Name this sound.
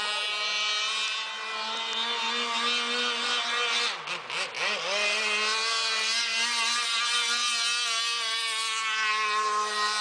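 RC boat engine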